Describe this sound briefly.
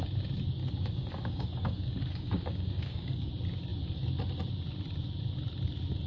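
A steady low mechanical hum throughout, with scattered light taps and clicks.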